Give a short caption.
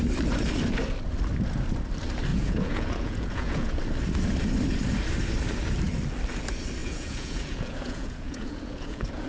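Trek Fuel EX 7 mountain bike ridden down a dirt trail: tyres rolling and the bike knocking and rattling over bumps, under heavy wind rumble on the mountain-mounted GoPro microphone.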